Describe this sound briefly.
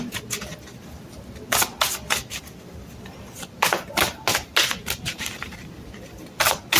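Ethereal Visions tarot deck being shuffled by hand, with cards faintly snapping and slapping against each other in four short clusters and quiet pauses between them.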